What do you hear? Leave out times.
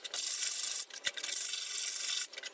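Angle grinder with a cutting disc cutting galvanised steel sheet in three long passes, its whine dipping and recovering under load.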